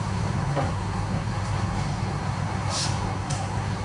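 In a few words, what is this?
air compressor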